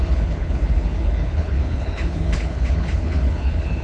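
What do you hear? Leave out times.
Steady low rumble of a general cargo ship's engine and hull heard from inside the wheelhouse as she pitches through heavy seas.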